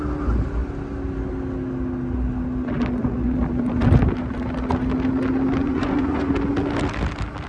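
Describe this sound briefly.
McLaren twin-turbo V8 cruising with the roof open.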